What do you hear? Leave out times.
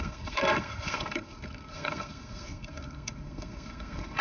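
A few sharp knocks and clunks on a canoe hull as an electric trolling motor's tiller and mount are handled.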